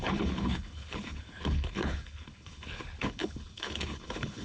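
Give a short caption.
Plastic car footwell trim panel being pushed and worked into place by hand: a string of knocks and clicks with rubbing.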